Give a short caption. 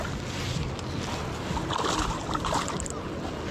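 A hooked fish splashing and thrashing at the water surface beside a kayak while it is reeled in, with wind buffeting the microphone.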